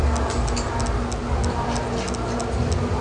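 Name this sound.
clicks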